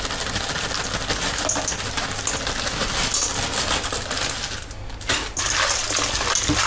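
Ice cubes tumbling from a plastic bag and clattering into a stainless steel bowl of salted shrimp, then clinking and rattling against the bowl as hands work them through the shrimp. There is a short lull about four and a half seconds in.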